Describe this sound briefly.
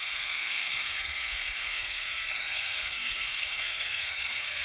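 TIG welding arc laying a cap pass on a steel pipe joint.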